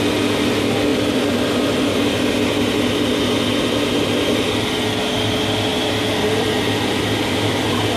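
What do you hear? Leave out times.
Woodtech FSM5020C four-side moulder running, its cutterheads planing and profiling a wooden board with a loud, dense cutting noise.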